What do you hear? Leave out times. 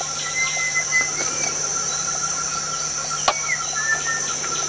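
Forest birds calling.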